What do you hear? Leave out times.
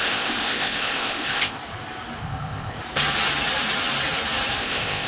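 MIG welding arc on steel.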